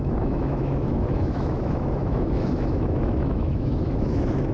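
Sea-Doo jet ski running under way on choppy sea, its engine drone mixed with heavy wind buffeting on the microphone and rushing water.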